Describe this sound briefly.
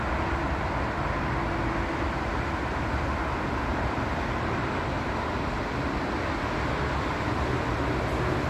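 Steady outdoor background rumble with a broad hiss, much like distant traffic, heaviest in the low end and unchanging throughout.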